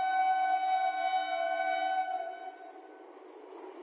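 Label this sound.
train horn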